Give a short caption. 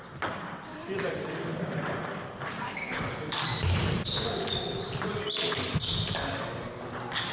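Table tennis balls being struck by rackets and bouncing on tables in irregular rallies: a steady patter of sharp clicks and high pings, with a few heavier thumps.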